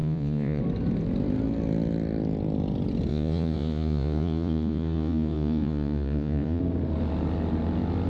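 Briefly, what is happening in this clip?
Several motorcycle engines revving up and down in slow-moving group traffic over steady wind and road noise.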